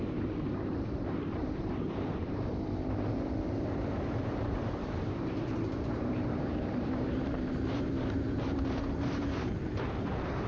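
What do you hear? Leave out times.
Engine of a small off-road trail machine running under throttle, heard from the rider's own vehicle.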